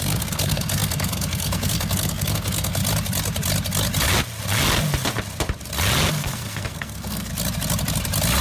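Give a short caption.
Seven-cylinder Jacobs radial aircraft engine with Commodore fuel injection running with a rapid stream of firing pulses. The throttle is blipped a few times.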